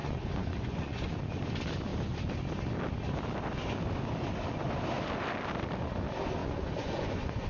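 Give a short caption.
Wind rushing over the microphone at the open door of a moving passenger train, over the train's steady running noise.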